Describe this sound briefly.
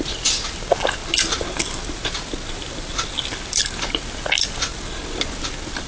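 Chewing and crunching of boiled egg and broccoli, close to the microphone, with many short sharp mouth clicks and smacks.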